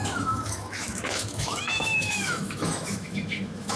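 A cat meowing twice: a short meow at the start and a longer, arching one about two seconds in, with a few light knocks between.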